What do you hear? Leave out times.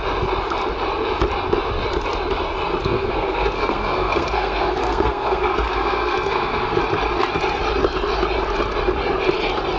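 LGB G-scale garden-railway train rolling along the track, heard close up from the flat wagon being pushed by the Stainz locomotive. The wheels and the loco's small electric motor make a steady rumble and whine, with frequent small clicks.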